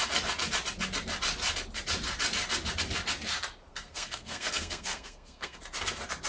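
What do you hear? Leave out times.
Coarse P100 abrasive strip rubbed by hand along a metal bicycle rim in quick back-and-forth scraping strokes, with a couple of brief pauses. The rim is being scuffed to strip off dust and grease before painting.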